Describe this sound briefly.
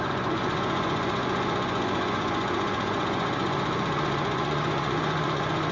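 Film projector running: a steady, loud motor hum and whir that never lets up.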